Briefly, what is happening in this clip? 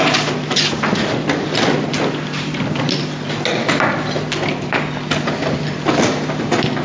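Chess pieces clacking down on boards and chess clock buttons being pressed, many games at once.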